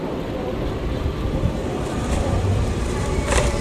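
Steady low rumble of wind on the microphone and a bicycle rolling along a paved path, with one brief click about three and a half seconds in.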